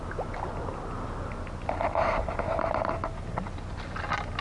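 Rustling and irregular clicks and knocks close to the microphone for about a second and a half, starting about two seconds in, and a single sharp click near the end, over a faint low rumble: handling noise as the camera is moved in the dry grass.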